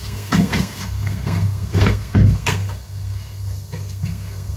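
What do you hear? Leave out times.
Scattered knocks and clinks of a small metal cup and containers being handled against a steel tray and a plastic bucket while flour is scooped out.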